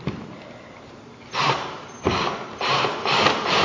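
Power drill driving a screw into a bamboo flooring panel on a wall, in a run of short trigger bursts that start about one and a half seconds in.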